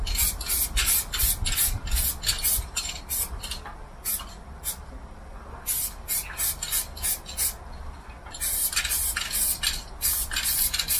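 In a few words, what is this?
spray paint can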